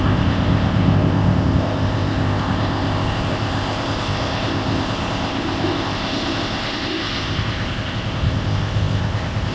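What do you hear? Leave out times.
Self-propelled forage harvester running at work in a maize field, with a tractor and trailer alongside.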